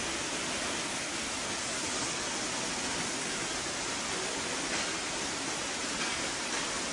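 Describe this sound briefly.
Combined raw wool washing machine (model TDB006-100) running: a steady rush of moving water and machinery.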